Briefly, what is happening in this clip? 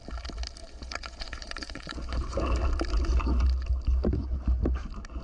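Water sloshing and gurgling against the microphone, over a heavy, uneven low rumble, with scattered knocks.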